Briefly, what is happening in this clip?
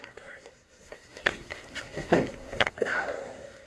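Footsteps on a debris-strewn concrete floor: irregular crunches and knocks, with a man's voice speaking low at times.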